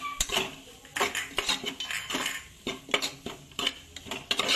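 Metal spoon scraping and clinking against the inside of a metal pressure cooker while stirring a thick spiced onion-tomato masala, in a run of irregular strokes.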